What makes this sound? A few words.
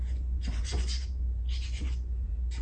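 glue bottle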